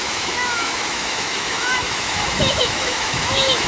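Low ground-level fountain jets spurting up through a metal floor grate, giving a steady hiss of spraying and splashing water.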